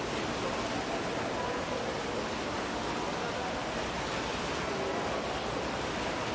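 Steady rush of running water, with faint voices underneath.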